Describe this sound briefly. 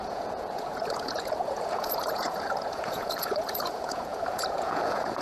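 Shallow river current running over rocks, a steady rush, with small splashes and ticks from hands working in the water as a small fish is unhooked and released.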